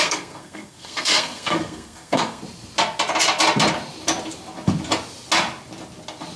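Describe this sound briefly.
Irregular knocks, clicks and short clatters of objects being handled and set down on a wooden workbench.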